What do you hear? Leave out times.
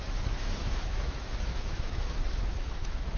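Steady heavy rain with a deep low rumble underneath.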